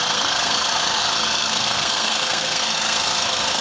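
Steady hiss of steam jetting from the spinning copper sphere of a model Hero's engine (aeolipile), with a fast mechanical rattle underneath.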